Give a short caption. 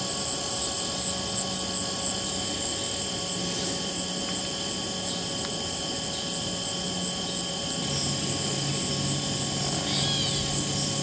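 Chorus of singing insects: a steady, high-pitched, fast-pulsing trill.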